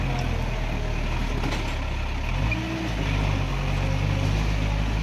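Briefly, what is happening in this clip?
Heavy-equipment diesel engine running under varying load.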